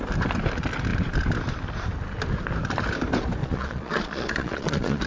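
Mountain bike riding down a rough dirt trail: a steady rumble of tyres on the ground under frequent clicks and rattles from the bike.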